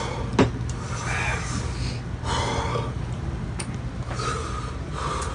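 Several men breathing hard through their mouths, with sharp breaths, puffs and sniffs, as they try to cool the burn of very hot sauce on their tongues and lips. A couple of short clicks sound, about half a second in and again about two seconds in.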